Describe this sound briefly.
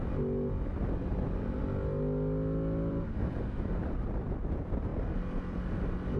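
Ducati DesertX Rally's 937 cc L-twin engine and exhaust at highway speed. It pulls in repeated short bursts.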